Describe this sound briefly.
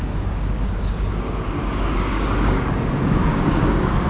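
Road traffic passing along a city street.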